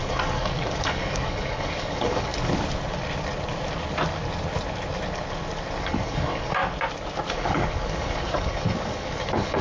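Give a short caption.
Potatoes simmering and bubbling in white wine in a frying pan.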